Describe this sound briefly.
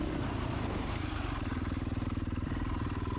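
Dirt bike engine running hard and revving up and down as the throttle is worked, its pitch repeatedly rising and falling.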